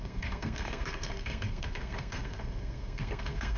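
Typing on a computer keyboard: a fast, uneven run of key clicks as a sentence is typed.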